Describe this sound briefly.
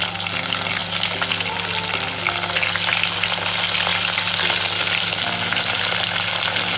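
Masala-coated chicken pieces sizzling and crackling steadily as they shallow-fry in hot oil in a non-stick pan.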